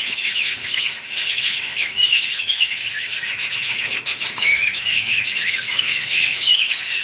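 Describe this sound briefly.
A cage of budgerigars chattering and chirping continuously, many birds calling over one another.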